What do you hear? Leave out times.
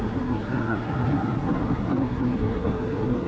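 Caterpillar D6 bulldozer working under load: its diesel engine runs with a steady deep rumble and a high whine that dips briefly now and then, over the clatter of its steel tracks.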